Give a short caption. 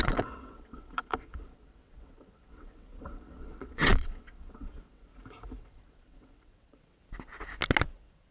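Mountain bike rattling over a rough dirt-and-gravel track, picked up through a camera mounted on the bike.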